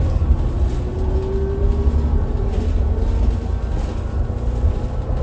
Sound effects > Vehicles
2007 New Flyer D40LFR Transit Bus #3 (MiWay 0735)
I recorded the engine and transmission sounds when riding the Mississauga Transit/MiWay buses. This is a recording of a 2007 New Flyer D40LFR transit bus, equipped with a Cummins ISL I6 diesel engine and Voith D864.5 4-speed automatic transmission. This bus was retired from service in 2025.
miway, transit, bus, isl, ride, d40, d40lf, new, engine, voith, driving, public, flyer